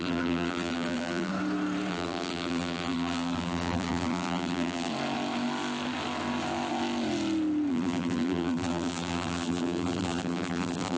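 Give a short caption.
Mud racing trucks' V8 engines revving hard, their pitch surging up and down over and over as the trucks tear through the mud pit.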